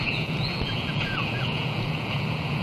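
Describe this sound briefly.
Outdoor rural ambience: a steady hiss with a low hum under it, and birds giving short chirping calls a few times.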